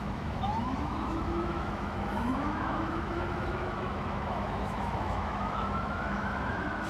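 Emergency vehicle sirens wailing: slow rising and falling glides, with more than one siren overlapping, over a steady low engine rumble.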